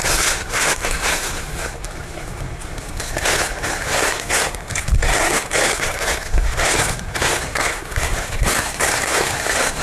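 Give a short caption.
Plastic packaging crinkling and rustling as a garment is handled and unwrapped.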